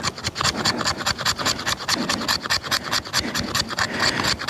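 The 90-degree spine of a bushcraft knife scraping a stick of fatwood in quick, even strokes, about six or seven a second, raising fine resinous fuzz for tinder.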